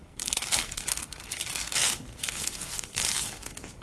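Plastic packaging crinkling and rustling as it is handled, in irregular bursts that start about half a second in.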